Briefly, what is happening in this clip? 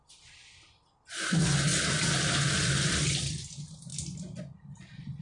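Water running from a tap into a sink.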